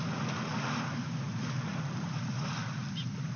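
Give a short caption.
Steady low rumble of outdoor ambience.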